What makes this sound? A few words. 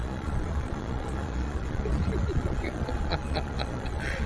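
rooster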